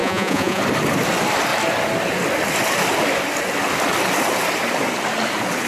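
Jet ski running at speed across choppy water, its engine drone mixed with the rush of spray and wind buffeting the microphone. A faint steady engine hum comes through in the last couple of seconds.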